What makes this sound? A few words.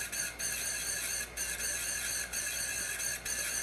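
ring filer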